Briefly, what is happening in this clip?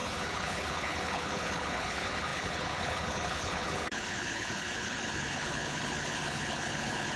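Tormach PCNC benchtop CNC mill cutting aluminium, with the spindle running while drilling and milling.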